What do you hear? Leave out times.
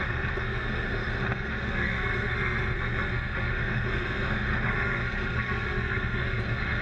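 Race truck's engine running hard at speed, heard from inside the cab.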